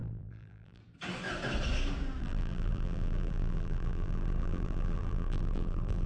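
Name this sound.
truck engine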